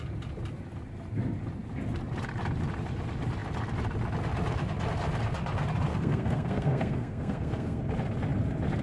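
Jeep driving over a rough surface, heard from inside: a steady low rumble of engine and tyres with faint irregular knocks and rattles.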